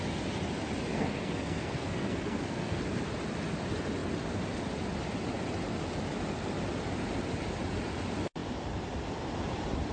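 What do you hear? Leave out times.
Mountain stream swollen by days of rain, rushing steadily over granite ledges in rapids and small cascades.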